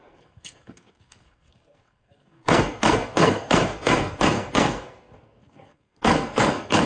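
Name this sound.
pistol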